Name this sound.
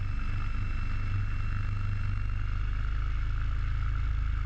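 RC helicopter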